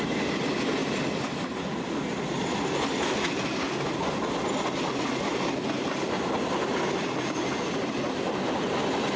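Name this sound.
train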